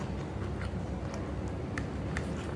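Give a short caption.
Close-up chewing and eating mouth noises, with scattered short smacks and clicks over a steady low background hum.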